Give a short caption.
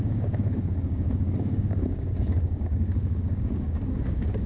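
Quad bike (ATV) engine running steadily at low throttle while riding a rutted mud trail, with a few knocks from the machine jolting over the ruts.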